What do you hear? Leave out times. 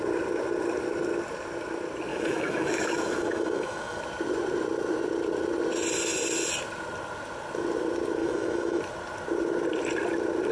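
Scuba diver breathing through a regulator underwater.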